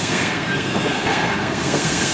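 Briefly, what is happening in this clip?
Slow-moving steam train: carriage wheels rumbling on the rails.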